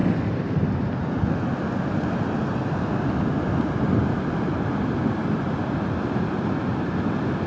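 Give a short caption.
Mudflow (sel) torrent rushing: a steady, even rush of fast-flowing muddy water and debris.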